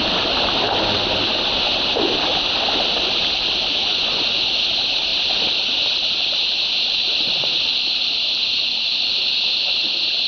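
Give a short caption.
Creek water running over rocks, a steady high hiss.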